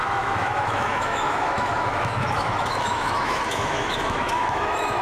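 Basketball being dribbled on a hardwood gym floor, with sneakers squeaking, over the steady din of a crowd in the stands.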